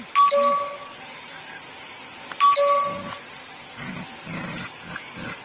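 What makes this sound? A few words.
dog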